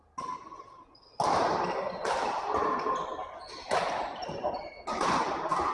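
Badminton racket strings striking a shuttlecock in a rally, a sharp hit about once a second, each ringing on in the echo of a large sports hall.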